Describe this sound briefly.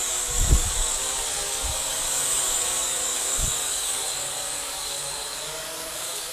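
Small electric motors and propellers of a Falcon VTOL RC plane in hovering flight, a high whine that wavers up and down in pitch as the throttle changes.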